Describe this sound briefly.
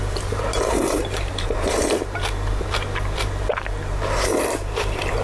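Thin glass noodles being slurped up from a bowl of broth, close-miked.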